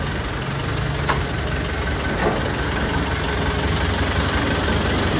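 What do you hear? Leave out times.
Kubota M7000DT tractor's diesel engine running, a steady low rumble as the tractor is driven slowly, with a few short higher sounds over it.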